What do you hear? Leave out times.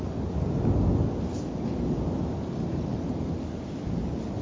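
Thunder from a fairly close lightning strike.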